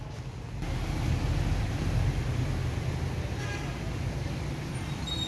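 Steady low vehicle engine rumble with street traffic noise, growing louder about a second in.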